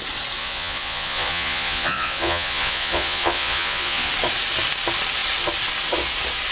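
Diced pig's ears sizzling as they go into a hot frying pan with onion, ginger and chicken liver, with a steady hiss. A wooden spoon stirs and knocks against the pan about twice a second, after a sharp clink a little over one and a half seconds in.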